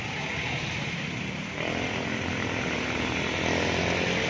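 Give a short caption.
Road traffic: steady engine and tyre noise from passing and idling vehicles.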